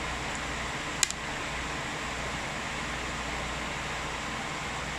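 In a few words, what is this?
room noise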